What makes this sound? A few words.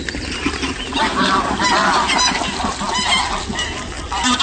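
goose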